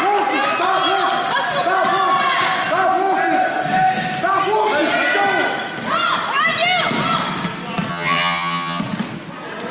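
A basketball is dribbled on a hardwood gym floor while sneakers squeak in many short chirps as players cut and stop, all echoing in a large gym hall.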